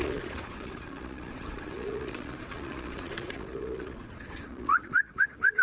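A flock of domestic pigeons cooing in a low, steady murmur. About five seconds in, someone starts a quick run of short, sharp rising whistles, about four a second.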